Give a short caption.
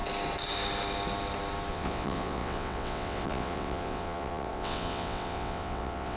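A steady hum of several held tones, with a few light clicks and knocks.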